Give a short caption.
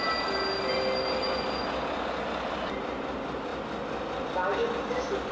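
A class 749 'Bardotka' diesel locomotive and its passenger train approach, with a steady running noise that slowly grows louder.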